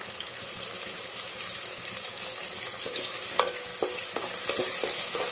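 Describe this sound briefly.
Small onions sizzling in hot oil in a metal pot as they are sautéed soft, stirred with a spatula.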